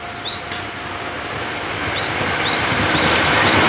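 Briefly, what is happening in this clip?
A small bird calls in short rising chirps, several in quick runs, over faint background noise.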